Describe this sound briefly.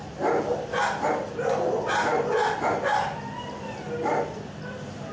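Many shelter dogs barking and yipping continuously, the barks overlapping into a constant din, over a steady low hum.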